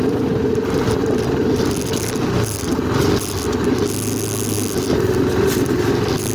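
A vehicle's engine running steadily under the rumble and rattle of travelling fast over a rough dirt track, with a low hum throughout.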